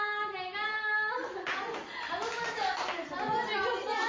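A young woman's voice holding one long, slightly wavering note for about the first second and a half, then hand clapping mixed with several women's voices.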